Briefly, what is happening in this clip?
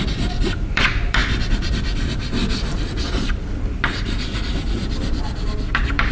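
Chalk writing on a blackboard: faint scratching strokes and sharp little taps at an uneven pace as words are written.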